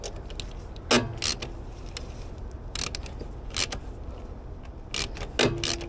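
Hand socket ratchet clicking and metal tools clinking in a handful of short, separate bursts, the last two knocks ringing briefly, as the tension on a new alternator and AC belt is adjusted on an excavator's engine.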